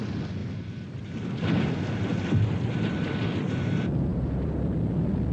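A4 (V-2) rocket motor roaring at launch, a steady low rumble. It grows louder about one and a half seconds in, with a faint thin whistle at times, and shifts to a deeper, smoother rumble about four seconds in.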